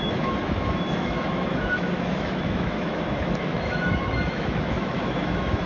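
Underground metro station ambience: a steady low rumble with rushing air noise and a few faint, short high tones.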